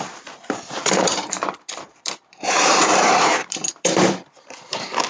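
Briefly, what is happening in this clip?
Paper mailer envelope being slit with a box cutter and torn open, stiff paper rustling and ripping in irregular bursts.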